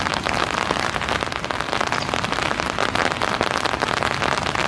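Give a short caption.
Raindrops falling on an umbrella: a dense, continuous rattling of drop impacts.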